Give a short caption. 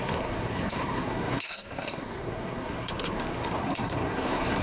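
Hand tools on the front brake's caliper bracket bolts: scattered metal clicks and knocks as the bolts are broken loose with a breaker bar.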